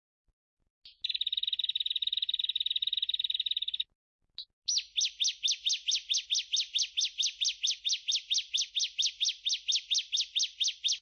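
Prinia (prenjak) singing: a rapid buzzing trill for about three seconds, a single short note, then a long run of fast, evenly repeated chirps, about five a second, that stops shortly before the end.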